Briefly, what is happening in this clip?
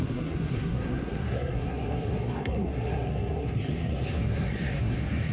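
RC scale excavator's electric motors whirring steadily as its boom and arm lower the bucket into a pile of dirt.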